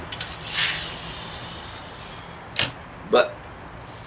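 A small wind-up toy truck's spring motor whirring briefly and running down about a second in. A sharp click follows near the end, then a short hiccup-like vocal sound.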